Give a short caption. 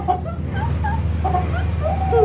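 Backyard hens clucking, with a few short clicks and some drawn-out calls.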